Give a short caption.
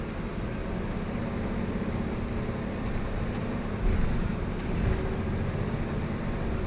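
Interior sound of a Gillig Advantage compressed-natural-gas transit bus under way: steady engine and drivetrain hum with road noise, and a faint pitched whine that drifts slowly higher.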